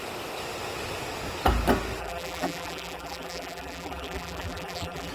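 Empty plastic barrel dropped from horseback onto arena dirt: two hollow knocks about one and a half seconds in, a quarter second apart with a short low boom, then a lighter knock about a second later.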